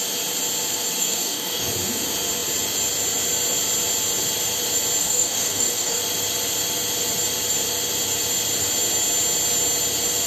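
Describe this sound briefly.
Masterwood CNC machining centre running steadily: an even whooshing hum with a steady high whine over it.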